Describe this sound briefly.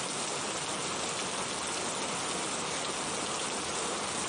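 Steady rain falling: an even, unbroken hiss of rain with a fine patter of drops that does not change in strength.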